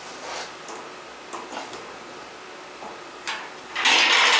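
Metal wire shelf being fitted onto the tops of metal shelving posts: a few light metal taps, then about a second of loud rattling as the shelf goes onto the posts.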